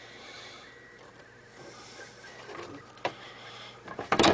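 A hand brushing and pushing against a wooden cabinet door gives a brief loud rubbing scrape near the end, after a light knock. A faint steady hum runs underneath.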